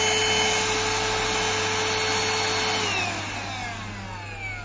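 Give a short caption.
Khind VC9678 cordless handheld vacuum switched on with a click.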